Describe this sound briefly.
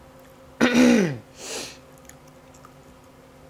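A woman's short wordless vocal sound.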